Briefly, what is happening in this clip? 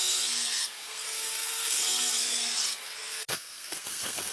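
Electric angle grinder with a sanding disc grinding a steel cleaver blade: a steady abrasive hiss over the motor whine.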